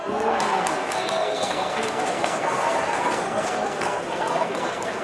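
Gaelic football match crowd and players shouting, with several voices calling out at once over general crowd noise.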